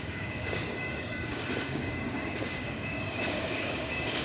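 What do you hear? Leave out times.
Double-stack intermodal freight train rolling past at a grade crossing: a continuous heavy rumble of steel wheels on rail, with a clickety-clack over the rail joints.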